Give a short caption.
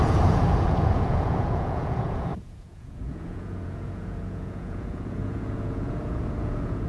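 2022 Toyota Tundra's twin-turbo V6, still on its stock air filter, heard from inside the cab under light acceleration.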